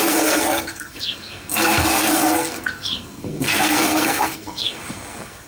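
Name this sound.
milk pail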